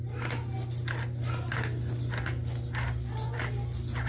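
Thin plastic bag crinkling and rustling in quick irregular crackles as a hand works crushed cornflake crumbs and seasoning inside it.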